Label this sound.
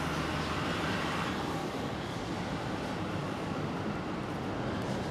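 ambient noise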